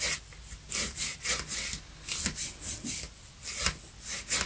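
Bone folder rubbing on cardstock, pressing a glued flap inside a paper box: a series of faint, short, irregular scraping strokes.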